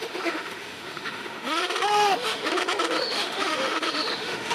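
Gentoo penguins calling across a rookery: many overlapping braying calls, with a louder, pulsing bray about two seconds in.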